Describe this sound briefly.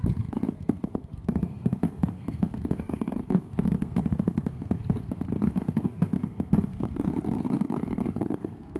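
Fireworks grand finale.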